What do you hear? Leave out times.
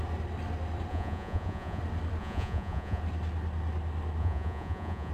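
Pakistan Railways diesel-electric locomotive rolling slowly past close by.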